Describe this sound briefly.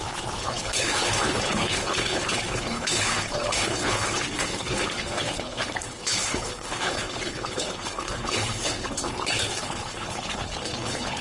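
Masala-coated chicken sizzling in a metal kadai on a medium-high flame while a metal spatula stirs and scrapes it against the pan, with irregular clinks and knocks.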